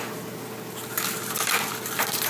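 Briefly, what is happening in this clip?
A parrot in a post-surgery recovery collar clambering around its wire cage: scattered light metallic clinks and taps on the bars.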